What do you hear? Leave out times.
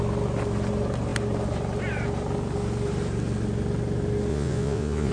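2017 Mitsubishi ASX engine idling steadily, heard at the exhaust.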